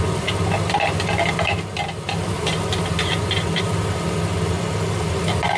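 A silicone spatula scraping blended chili paste out of a plastic blender jar into a frying pan, with scattered scrapes and light taps against the jar and pan, over a steady low mechanical hum.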